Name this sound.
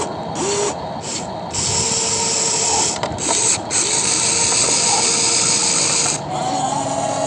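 RC excavator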